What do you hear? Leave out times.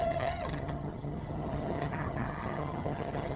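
Wind buffeting the microphone over waves and a boat's running noise on the open ocean.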